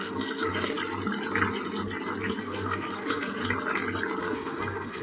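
Chicken curry gravy bubbling at a simmer in a pan, a steady crackling bubbling that eases off near the end.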